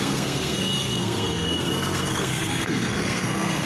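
Many motorcycle engines running together as a large convoy of motorbikes rides past. A steady high-pitched tone sounds through the first half.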